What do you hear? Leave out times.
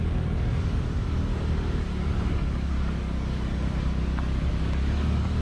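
Motor scooter engine running steadily under way, heard from the rider's position.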